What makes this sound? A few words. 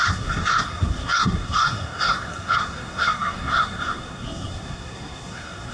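crow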